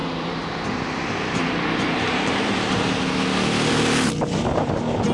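A V-twin touring motorcycle approaching and passing close by on the road, its engine note climbing as it nears. About three and a half seconds in there is a short rush of air as it goes past, and then the note drops as it moves away.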